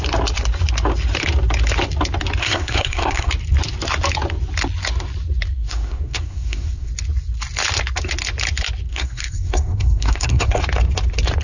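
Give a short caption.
A Pokémon card booster pack's foil wrapper being torn open and crinkled.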